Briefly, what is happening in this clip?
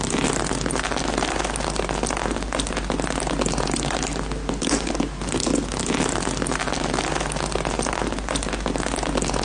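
Hands kneading and pressing a mound of damp flour dough on a hard floor.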